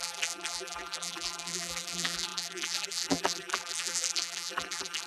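Chicken pakora deep-frying in hot oil: a steady crackling sizzle, with two knocks about three and four and a half seconds in.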